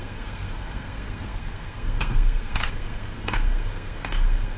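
Computer mouse clicking: a single click at the start, then four separate clicks less than a second apart from about two seconds in, over a steady low hum.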